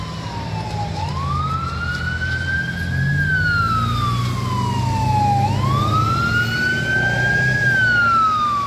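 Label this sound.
ambulance siren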